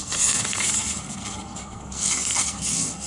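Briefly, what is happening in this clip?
A square sheet of origami paper being handled and folded by hand, rustling and crinkling irregularly as it is flipped and creased along its diagonals.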